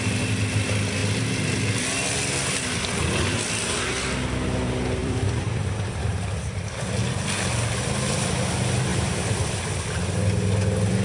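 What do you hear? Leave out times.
ATV engines of a Polaris Sportsman and a Can-Am Outlander revving up and down repeatedly as the quads drive through shallow water, with water splashing from the tyres.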